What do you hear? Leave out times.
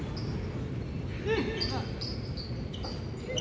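A basketball bouncing on a hard outdoor court during play, with irregular sharp thuds of the ball scattered throughout.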